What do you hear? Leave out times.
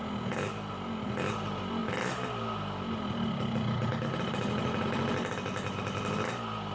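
Cold two-stroke Yamaha motorcycle engine revved repeatedly on the stand: its pitch rises and falls with each twist of the throttle, between spells at idle, and several sharp cracks come among the revs.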